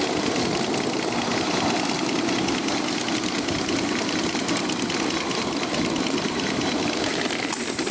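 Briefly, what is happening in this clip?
Ride-on live-steam model of East Tennessee & Western North Carolina No. 12 "Tweetsie" running along the track: rapid exhaust chuffing and the clatter of wheels on rail.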